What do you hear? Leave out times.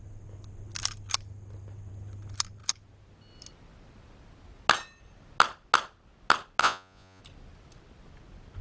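Handgun shots fired in quick strings of two to six, string after string.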